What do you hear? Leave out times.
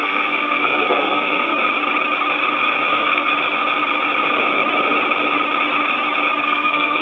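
Steady hiss with several constant hum-like tones from an open, band-limited broadcast audio line.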